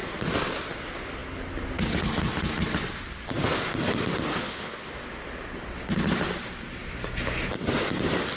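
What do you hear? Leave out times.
Hop Kee Break Free 23-shot consumer firework cake firing.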